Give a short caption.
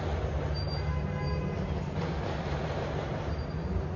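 Busy city street traffic: engines of cars and double-decker buses running in a steady low rumble.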